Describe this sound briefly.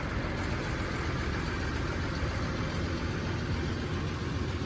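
Cummins ISB 6.7L turbo diesel in a Ford F750 bucket truck idling steadily.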